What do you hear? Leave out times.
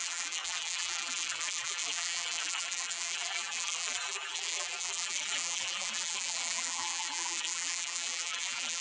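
Model railway train, a Seibu 9000 series model, running on its track.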